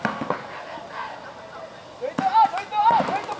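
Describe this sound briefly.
Paintball markers firing in rapid strings of shots, several bursts with short lulls between, mixed with players shouting.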